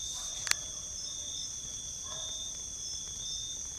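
Night-time crickets trilling steadily at a high pitch in two even bands. A single sharp click comes a little under a second in.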